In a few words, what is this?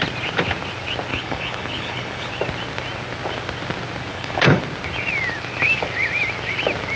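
car door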